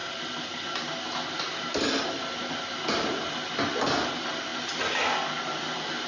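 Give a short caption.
Metal kitchen utensils and pans clanking and knocking.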